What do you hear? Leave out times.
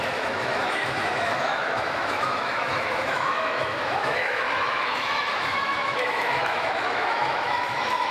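A futsal ball being kicked and bouncing on a hard indoor court during play, over a steady mix of children's and spectators' voices echoing in a large gymnasium.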